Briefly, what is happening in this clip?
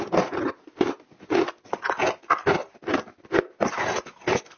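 Chunks of matcha-dusted shaved ice being bitten and chewed, a quick, continuous run of crisp crunches broken by a few short pauses.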